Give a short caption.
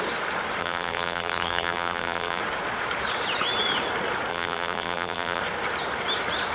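Small birds chirping and twittering again and again over a steady outdoor background hiss.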